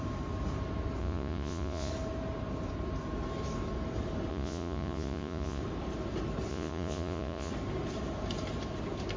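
Steady low rumble of a moving vehicle with a faint steady whine and a few light clicks.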